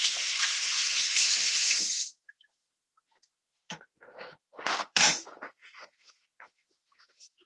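Kitchen tap running for hand washing, a steady rush of water for nearly three seconds that cuts off suddenly. A scatter of short knocks and clatter follows.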